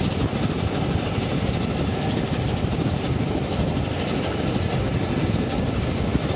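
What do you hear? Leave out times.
Steam-hauled passenger train running steadily, heard from an open window of one of its carriages: the continuous noise of the coaches rolling along the rails.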